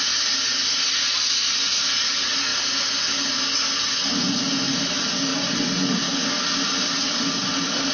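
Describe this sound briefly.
Pressure washer spraying a window-type air conditioner: a steady hiss of water hitting the coil and housing, with a motor hum underneath.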